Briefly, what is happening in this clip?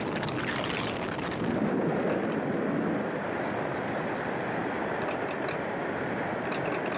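Wind rushing over a skydiver's camera microphone in freefall.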